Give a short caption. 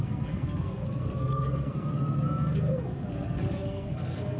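Mercedes-Benz Conecto O345 G articulated bus running.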